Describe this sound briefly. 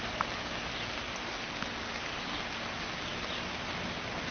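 Steady rain falling on leaves and grass, an even hiss, with a few faint high chirps and sharp ticks here and there.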